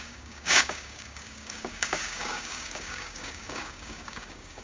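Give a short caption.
Bundle of dry coconut-leaf midribs (ekel) rustling and clicking while it is bound with string.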